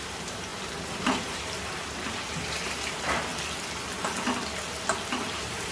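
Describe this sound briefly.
Marinated mutton pieces shallow-frying in hot oil and ghee on a medium flame: a steady sizzle with scattered crackles, a few louder than the rest, as the meat browns.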